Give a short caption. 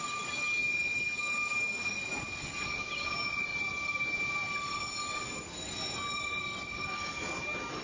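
Narrow-gauge tourist train's steel wheels squealing steadily on the rails as the cars round a curve, over the rumble of the running train.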